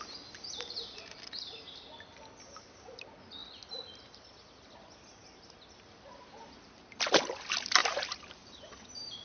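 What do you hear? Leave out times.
Water splashing and sloshing in several bursts as a hooked fish thrashes at the surface and is played beside a kayak, with a few knocks against the hull.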